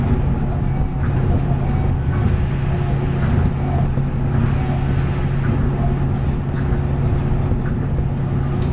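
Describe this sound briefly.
Interior of a moving Tokyo Monorail car running along its straddle-beam track: a steady rumble with a constant low hum.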